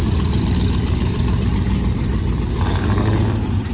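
Engine of a vintage forward-control van pulling away at low speed: a steady low rumble, building briefly about three seconds in.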